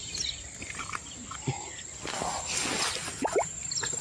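Handling noises of a caught fish being unhooked and put down in grass: rustling with scattered small clicks, two sharp slaps about three and a half seconds in, and a loudest quick cluster of knocks just before the end.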